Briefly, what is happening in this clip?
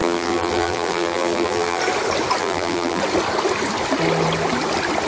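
Shallow mountain creek babbling over rocks and gravel: a steady rush of running water.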